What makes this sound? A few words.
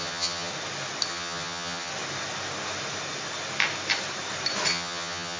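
glass bowl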